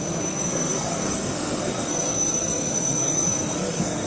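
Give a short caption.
CNC machining centre's high-speed spindle running with a steady high whine while the cutter mills an impeller in 5-axis simultaneous motion on a tilting rotary table, over a constant rush of cutting and machine noise.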